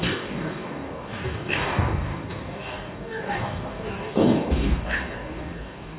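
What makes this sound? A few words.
dumbbell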